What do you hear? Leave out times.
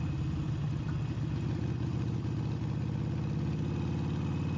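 Motorcycle engine running at a steady cruising speed, its low drone holding an even pitch without revving.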